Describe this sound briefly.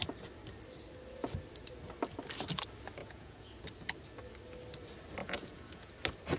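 A small screwdriver clicking and scraping against the plastic housing and metal of a BMW E46 battery safety terminal as the terminal and its cable are worked and shifted. The clicks and small rattles come at irregular intervals.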